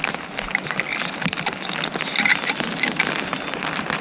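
Rain falling on an inflatable boat and the lake surface: a dense, uneven run of small raindrop ticks, with one sharper tap about a second in.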